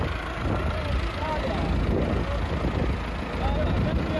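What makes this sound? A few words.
tractor engine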